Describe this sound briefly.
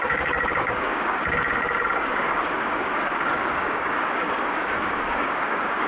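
Steady rain falling, with a few creaks of wooden tree branches.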